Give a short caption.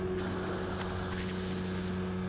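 Motorboat's outboard motor running at a steady speed, a constant loud hum.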